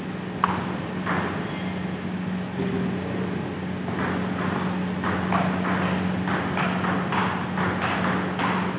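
Table tennis ball being hit by bats and bouncing on the table. A few single clicks come in the first seconds, then a quick rally of about three clicks a second from about four seconds in until about nine.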